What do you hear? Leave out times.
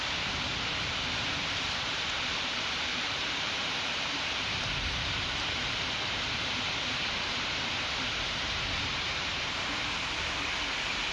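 Torrential cloudburst rain pouring down in a steady, loud hiss.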